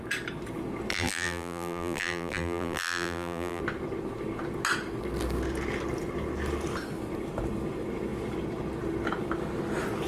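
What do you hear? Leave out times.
Sharp clicks and knocks of a knife and utensils against a wooden cutting board and a stainless steel bowl as lemons are cut and added to chopped onion, chili and cilantro.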